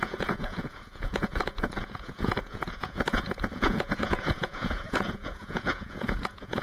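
Irregular knocks, thumps and scraping from a chest-harness camera jostling on a dog as it bounds about in snow.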